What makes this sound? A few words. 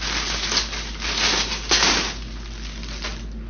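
plastic bag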